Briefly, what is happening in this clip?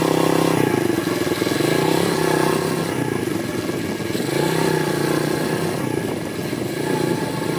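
Apollo 125cc pit bike's single-cylinder four-stroke engine running under load while being ridden, the revs climbing and dropping back again and again as the throttle is opened and closed.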